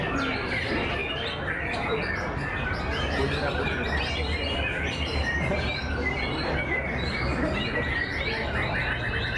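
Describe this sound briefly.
Several white-rumped shamas (murai batu) singing at once: a dense, unbroken chorus of overlapping whistles, chirps and rapid trills.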